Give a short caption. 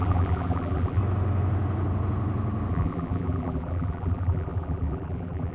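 An InterCity 125 (HST) with Class 43 power car 43272 runs slowly past, its diesel engine and wheels rumbling.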